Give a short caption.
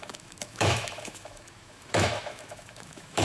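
Heavy, thick-stock Schrade Bolo machete chopping into a living tree trunk.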